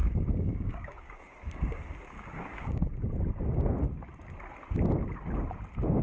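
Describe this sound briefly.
Muffled underwater water noise heard through a GoPro's waterproof housing: low rushing and sloshing that swells and fades in irregular surges, with occasional knocks.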